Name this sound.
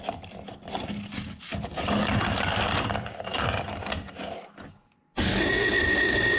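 food chopper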